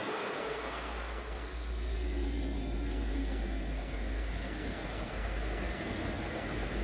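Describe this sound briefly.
V/Line passenger train hauled by N class diesel-electric locomotive N452, approaching and passing.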